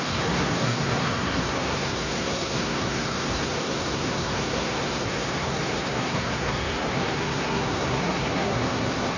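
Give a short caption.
PD2 maize grits milling machine running steadily under load: a constant loud rush of noise from the mill, with a low mechanical hum underneath.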